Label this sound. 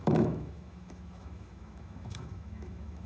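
table knock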